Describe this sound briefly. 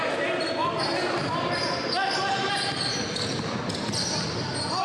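Sounds of an indoor basketball game: a basketball being dribbled on a hardwood court under steady chatter from many players and spectators, echoing in a large gym.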